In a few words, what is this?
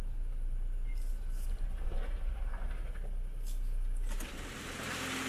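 car engine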